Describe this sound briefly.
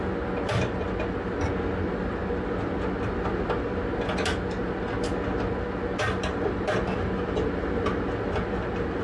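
Scattered sharp metallic clicks and taps, about six spread out.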